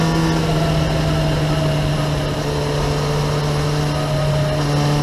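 Kawasaki ZX-9R's inline-four engine through a Remus aftermarket exhaust, running steadily on part throttle while riding, its pitch holding nearly level, with wind rush over the onboard microphone.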